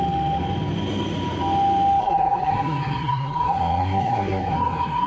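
Two-tone hi-lo siren, switching between its two notes about once a second, over the low rumble of a slow-moving convoy of SUVs and pickup trucks.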